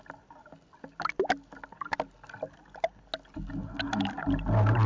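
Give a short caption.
Underwater sound through a camera housing on a speargun: irregular sharp clicks and knocks over a low water hiss.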